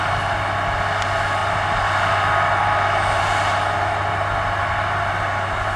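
Steady drone of a tractor engine working a row crop sprayer, with an even hiss over it.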